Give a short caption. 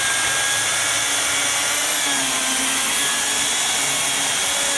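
Makita UC4051A electric chainsaw (14.5-amp motor, 16-inch bar) running steadily through a cross-cut in a large frozen birch log; the motor's whine wavers in pitch as the load changes.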